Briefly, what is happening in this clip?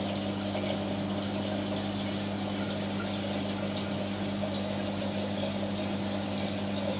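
Reef aquarium pumps running with a steady hum, over the constant rush of moving water in the tank system.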